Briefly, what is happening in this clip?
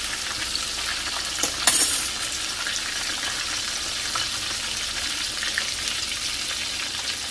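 Battered turkey pieces deep-frying in hot oil in a cast-iron skillet: a steady sizzle.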